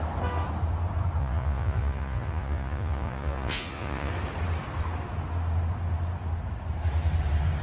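Deep steady rumble of the Mirage volcano show mixed with Strip traffic; a horn toots a few times near the start, and a short sharp hiss cuts in about halfway as a bus passes close by. A rush of noise rises near the end as the volcano's fire shoots up.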